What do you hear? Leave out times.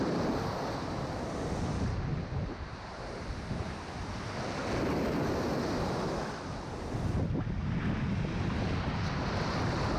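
Strong wind buffeting the microphone over waves breaking on the shore.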